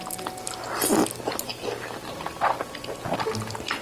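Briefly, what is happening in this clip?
A person slurping up mouthfuls of carbonara Buldak instant noodles and chewing them, with a few loud slurps.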